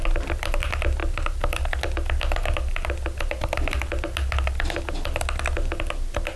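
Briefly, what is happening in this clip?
Steady fast typing on a Drop CTRL High Profile mechanical keyboard fitted with silicone-greased Holy Koala tactile switches (Durock Koala housings, Halo stems) and PBT keycaps: a dense run of key clacks broken by a few short pauses.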